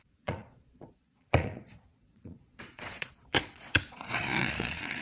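Handling noise of plastic toys: a few sharp knocks and taps as toy dinosaur figures are moved against a wrapped Kinder egg, then a crinkly rustle of the egg's plastic wrapper starting about four seconds in.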